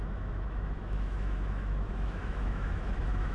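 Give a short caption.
Inside a moving car's cabin.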